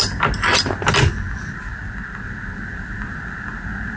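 About four light metallic clicks and clinks in the first second or so, as the shell-plate wrench and the 6061 aluminium locking dowel are handled on the steel shell plate of a Hornady Lock-N-Load AP progressive reloading press. Then only a faint steady high hum.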